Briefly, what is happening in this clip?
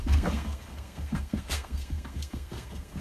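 A small dog scampering across carpet and scrabbling up onto a bed.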